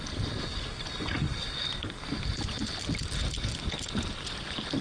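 Water slapping against a kayak's hull, with wind on the microphone and a quick run of small clicks from the conventional fishing reel being handled, a little past the middle.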